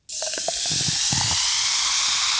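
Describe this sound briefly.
A plastic Coca-Cola bottle twisted open.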